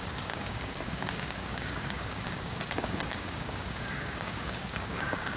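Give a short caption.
Wood campfire crackling with frequent sharp pops, and a bird calling faintly a few times in the background.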